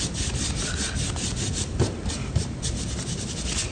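A paintbrush dry-brushing over a painted wooden block: faint, quick scratchy strokes, about four or five a second, that stop just before the end.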